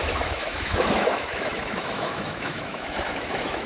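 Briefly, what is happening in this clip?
Small sea waves washing onto the shore, with wind rumbling on the microphone.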